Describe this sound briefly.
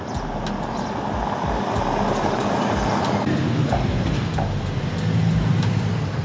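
Skoda Kodiaq RS with its 2.0 TSI four-cylinder petrol engine driving past over cobblestones: tyre and road noise swells as it goes by.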